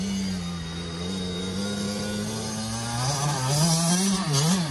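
Dirt bike engine pulling up a dirt trail, getting louder as it comes near. Its note holds steady, then rises and falls several times with the throttle over the last two seconds.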